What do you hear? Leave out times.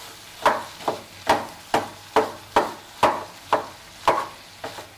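Spatula stirring boiled potatoes into tomato gravy in a pan and crushing the larger pieces, knocking against the pan.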